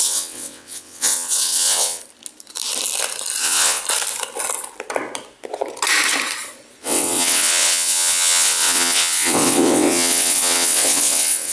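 Thin clear plastic bag crinkling and rustling in irregular bursts as a boxed toy figure is worked out of it and handled. The crinkling fades out near the end.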